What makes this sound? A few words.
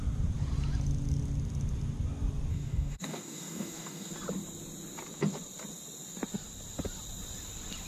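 ambience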